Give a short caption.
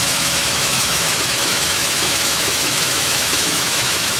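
PD2 maize grits milling machine running: a steady low motor hum under a loud, even hiss of corn going through the mill.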